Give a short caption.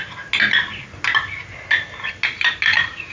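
A metal spoon clinking and scraping against a small steel bowl while ghee is scooped out into a kadai of hot oil.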